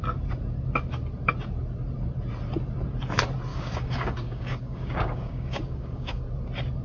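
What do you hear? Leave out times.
Steel trowel scraping as it spreads the first coat of acrylic stucco finish over a foam board, in short, irregular strokes, over a steady low hum.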